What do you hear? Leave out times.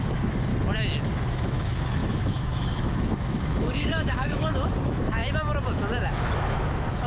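Motorcycle riding along at a steady speed: a constant low engine hum under heavy wind noise buffeting the microphone.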